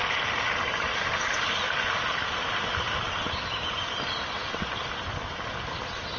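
A large fish head sizzling in hot oil in a kadai, having just gone in: a loud, dense sizzle with small crackles that starts suddenly and slowly dies down.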